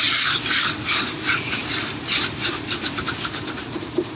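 Wet paper towel scrubbing dried paint off window glass: a run of faint rubbing strokes that grow quicker and softer toward the end.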